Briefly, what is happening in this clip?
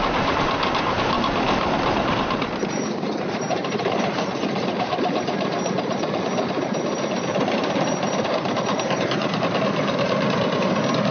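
Heavy diesel earthmoving machinery at work, a large excavator loading articulated dump trucks: engines running continuously under load, their pitch rising and falling as the machines work.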